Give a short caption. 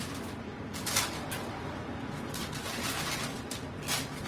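Metal tongs clicking and clinking against a wire cooling rack and stainless steel tray as fried chicken pieces are picked up and packed. The clicks come irregularly over a steady kitchen hum.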